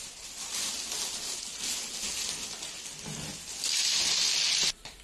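Plastic bag rustling against a stainless steel pot, then water pouring and splashing out of the tipped pot for about a second near the end, stopping suddenly.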